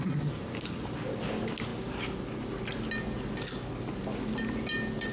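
Close-up chewing of black bean sauce noodles, with scattered light clicks of wooden chopsticks scraping and tapping a ceramic plate; a couple of the taps near the end ring briefly.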